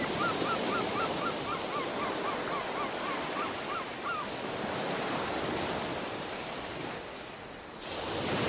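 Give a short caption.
Ocean waves washing onto a shore in a steady rush of surf.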